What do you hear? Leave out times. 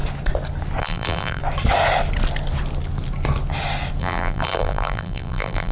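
Close-miked chewing and crunching of curried fish head eaten by hand, with frequent sharp crackles and clicks as fingers pull the head apart.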